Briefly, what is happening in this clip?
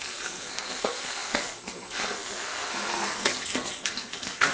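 Whipped cream hissing out of an aerosol can in spurts while a dog licks and smacks at it with wet clicks.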